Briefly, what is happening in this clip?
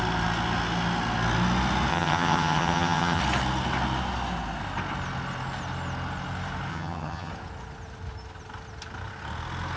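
Kubota M6040SU tractor's diesel engine running steadily under load while plowing.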